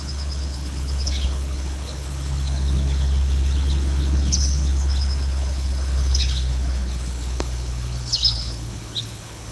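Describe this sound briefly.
Small birds singing.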